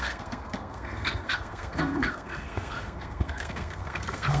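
A dog making short low vocal sounds while playing with a big ball: one about two seconds in and a louder one near the end. Birds chirp in the background.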